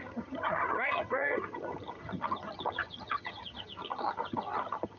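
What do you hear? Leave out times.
Chickens clucking and squawking in short, irregular calls.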